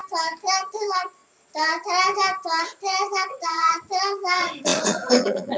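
A child singing a tune in a high voice, unaccompanied, with a short break about a third of the way in. Near the end a louder burst of laughter breaks in over the singing.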